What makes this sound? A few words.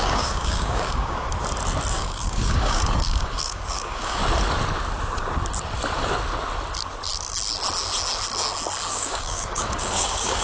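wind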